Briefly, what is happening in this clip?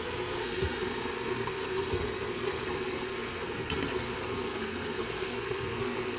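A pot of chicken in tomato juices simmering on the stove: a steady bubbling hiss.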